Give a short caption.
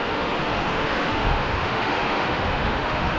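Airliner engines running at power as a plane passes close by, a steady loud rush of noise, with wind gusting on the microphone.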